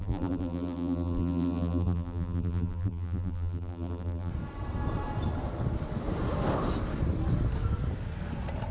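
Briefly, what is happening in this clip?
Wind buffeting the microphone and tyre-on-asphalt rumble from a Gios FRX mountain bike being ridden along a street, with scattered clicks and rattles from the bike.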